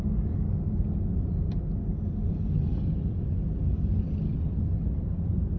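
Steady low rumble of a moving car heard from inside the cabin: engine and road noise while driving, with one faint click about one and a half seconds in.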